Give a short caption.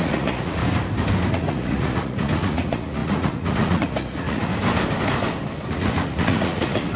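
Norfolk Southern double-stack intermodal train passing close by.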